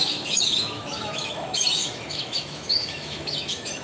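Many caged pet birds chirping and squawking at once, a dense overlapping chatter of short high calls.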